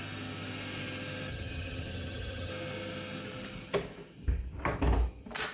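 A steady hum with a few faint fixed tones. About four seconds in it gives way to a quick run of knocks and heavy clunks as a door is handled and shut, and these stop abruptly.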